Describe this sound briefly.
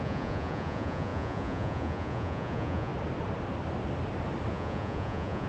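Mountain stream rushing over rocks.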